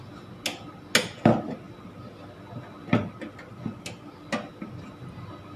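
Irregular sharp metal clicks and knocks from a screwdriver and fingers against the sheet-steel drive bay of a PC tower case, about eight in all, the loudest about a second in.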